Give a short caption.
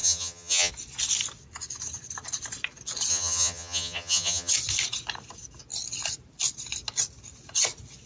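Paper torn by hand into small slips and handled: a faint, irregular run of short rips and crinkles.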